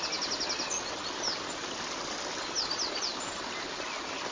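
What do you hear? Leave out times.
Steady rushing of flowing water, like a stream, with high bird chirps over it.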